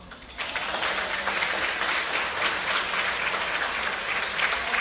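Audience applauding, a dense patter of many hands clapping that starts about half a second in.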